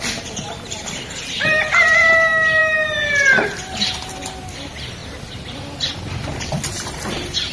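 A rooster crowing once: a single call of about two seconds, held level and falling away at the end.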